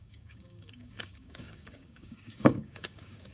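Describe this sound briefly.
Wooden rolling pin pressed and rolled over sunflower seeds on a plastic cutting mat: scattered sharp cracks of the shells breaking and knocks of the pin.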